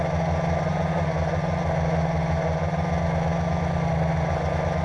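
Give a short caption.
Drone's electric motors and propellers whining steadily as heard from the camera on board, with the pitch wavering slightly as the drone holds its position.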